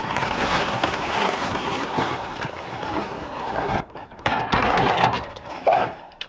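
Thin black plastic sheeting being crumpled and gathered up by hand: a dense crinkling rustle for about four seconds, a brief pause, then a second burst of crinkling.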